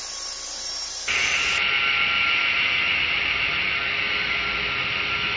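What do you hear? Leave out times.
Kyosho EP Caliber M24 electric RC helicopter hovering: a steady, high-pitched whine from its electric motor and gears, with the whoosh of the rotor blades.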